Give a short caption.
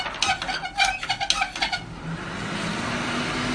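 Large-format inkjet printer running.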